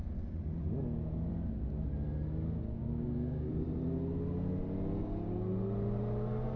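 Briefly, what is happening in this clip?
Yamaha XJ6's 600 cc inline-four engine running under way.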